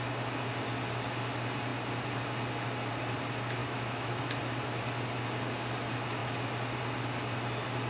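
Steady low hum with an even hiss, like a fan running, and one small sharp click near the end.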